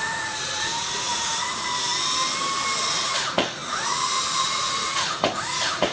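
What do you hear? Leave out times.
Dental prophy handpiece whining as it polishes teeth with mint prophy paste, its pitch creeping slowly upward.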